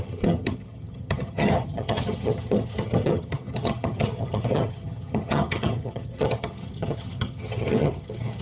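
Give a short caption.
A plastic silicone-and-trowel scraper scraping and picking old caulk out of the joint between shower tile and a plastic shower pan: a run of short, irregular scratches and clicks.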